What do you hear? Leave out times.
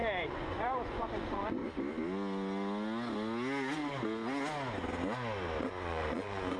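Dirt bike engine heard close up from the rider's helmet, revving up and down over and over as the throttle is worked.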